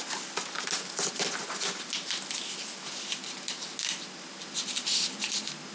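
Rolled paper tubes rustling and crackling in the hands as they are folded and slid into one another, a string of short, crisp crackles.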